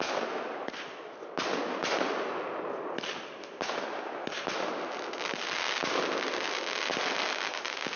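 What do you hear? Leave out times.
Pyroco Lahváček 19-shot, 30 mm fireworks cake going off.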